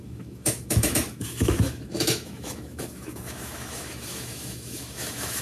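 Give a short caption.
Close-up chewing of a Hot Pocket's pastry crust.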